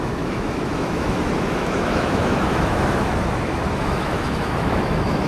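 Ocean surf washing over a rocky reef shelf, a steady rush of water noise, with wind buffeting the microphone.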